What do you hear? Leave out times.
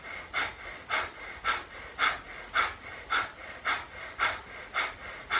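Breath of fire, the Kundalini yoga breathing exercise.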